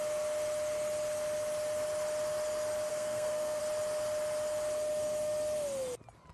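Electric balloon pump running with a steady whine over a rush of air as it inflates a plastic toy. About five and a half seconds in it is switched off, its pitch sagging as it stops, followed by light rustling of plastic.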